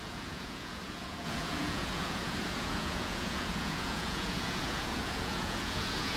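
Steady rushing of falling fountain water, getting louder about one and a half seconds in.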